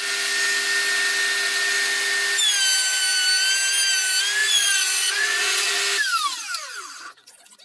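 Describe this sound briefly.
Table saw motor running with a high whine while the blade cuts wood fed on a crosscut sled, its pitch dipping under load during the cut.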